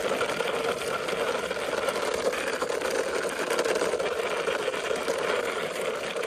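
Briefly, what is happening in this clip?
Plastic wheels of a toy car rolling over rough concrete and brick as it is pushed by hand, a steady rumbling rattle with no pauses.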